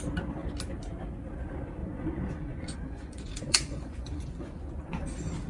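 A single sharp crack about three seconds in, an air rifle shot through a muzzle-mounted chronograph, over a steady low background rumble with a few faint clicks.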